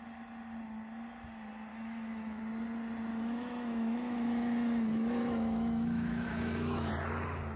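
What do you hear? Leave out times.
Off-road SUV engine running hard under load while it ploughs through deep snow.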